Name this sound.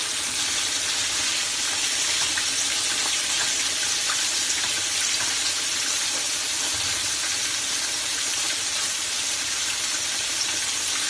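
frying oil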